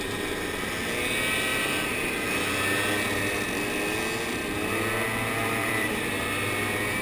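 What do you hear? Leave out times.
Moped scooter engine running under way, its pitch climbing and dropping as the throttle is opened and closed, over a steady wind rush.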